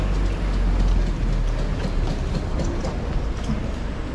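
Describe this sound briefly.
City street background noise: a steady low rumble, like traffic, with a few faint ticks.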